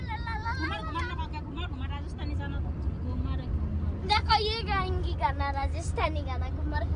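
A girl's high voice talking and exclaiming over the steady low rumble of a car cabin on the road.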